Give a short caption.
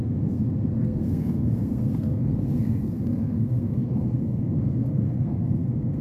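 Steady, deep cabin noise of an airliner in flight, heard inside the cabin at a window seat over the wing: jet engine and airflow sound with an even rumble throughout.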